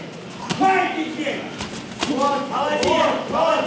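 A man's voice talking in short phrases, with a few short knocks in the background.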